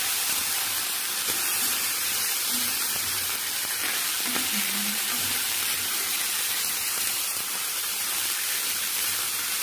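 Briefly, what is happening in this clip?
Ground meat and sliced sausage sizzling steadily in a frying pan with tomato sauce and ketchup as a wooden spatula stirs them, with a few light clicks of the spatula against the pan.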